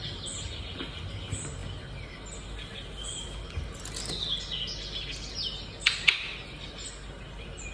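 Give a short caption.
Birds chirping and trilling in short spells of quick high notes over a steady low background noise, with one sharp click late on.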